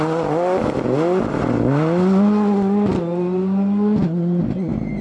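Ford Fiesta rally car accelerating hard out of a bend and away, its engine pitch climbing through several quick upshifts with sharp cracks at the changes. The tyres squeal briefly at the start.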